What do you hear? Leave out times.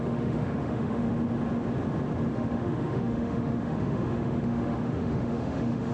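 JR Central N700A Series Shinkansen pulling slowly into a station platform: a steady rumble of wheels and running gear with a steady low hum.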